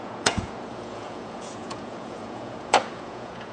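Two sharp metallic clicks about two and a half seconds apart, with a couple of faint ticks between, from a ratchet with a swivel and locking extension being handled and fitted onto a motor-mount nut.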